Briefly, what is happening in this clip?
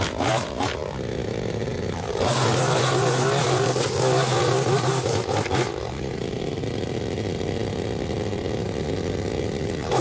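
Small engine of powered lawn equipment running steadily.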